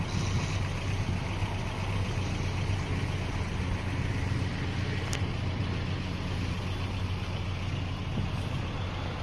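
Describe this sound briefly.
Pickup truck engine running at a low, steady hum as the truck moves slowly along a dirt track, growing slightly fainter as it pulls away.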